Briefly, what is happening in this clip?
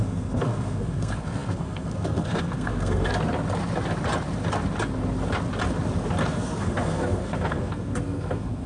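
JCB backhoe loader's diesel engine running steadily under load, its pitch shifting slightly as the hydraulics work the arm. Its bucket scrapes through wet gravel and stones, with many sharp knocks and clatters of rock against steel.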